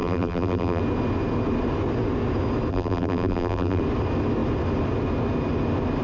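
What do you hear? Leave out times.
Steady drone of a ship's engine-room machinery running: a constant low rumble and hiss, with a faint thin whine that comes and goes.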